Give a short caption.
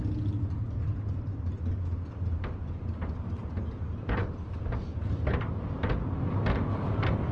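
Cars crossing a steel truss bridge on its open steel grid deck: a steady low hum, with scattered sharp clicks and clunks.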